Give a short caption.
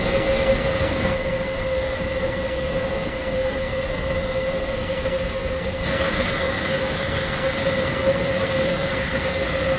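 Airbus A400M Atlas's Europrop TP400 turboprop engines running on the ground with propellers turning.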